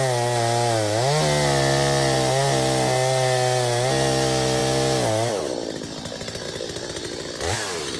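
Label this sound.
chainsaw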